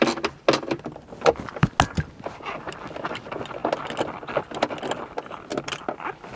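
Small metallic clicks and clinks of bolts and insulated hand tools as the bolts are undone from the cover of a Tesla Model S high-voltage junction box, with one sharp click about two seconds in and a denser patter of small clinks and handling noise after that.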